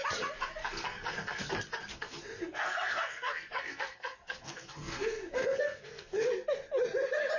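People laughing, on and off.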